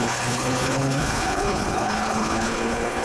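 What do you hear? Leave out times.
Car engine at full throttle, heard from inside the cabin, its pitch climbing steadily as it accelerates.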